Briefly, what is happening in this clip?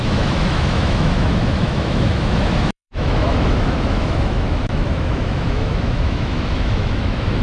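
Niagara Falls.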